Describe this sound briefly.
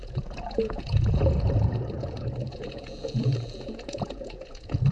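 Scuba diving heard from underwater.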